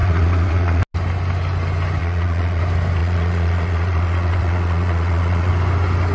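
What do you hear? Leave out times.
Komatsu D31A bulldozer's diesel engine running steadily with a low, even drone.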